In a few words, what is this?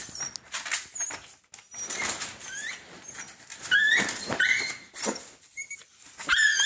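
dog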